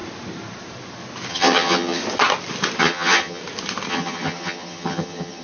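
Plastic-wrapped cardboard box of hookah charcoal being handled and turned over in the hand: a run of crinkling and rustling with a few sharper clicks, starting about one and a half seconds in.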